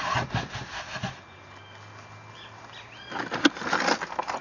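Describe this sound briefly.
Fishing gear being handled while it is taken out of a car's trunk.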